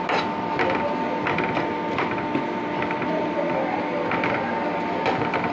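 Metal ladle stirring sliced onions frying in a steel pan, clinking and scraping against the pan about once a second over a steady frying sizzle, as the onions are browned until crisp.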